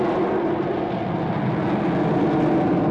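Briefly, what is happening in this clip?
Avro Vulcan's four Rolls-Royce Olympus turbojets running loud as the delta-wing bomber flies past and banks away.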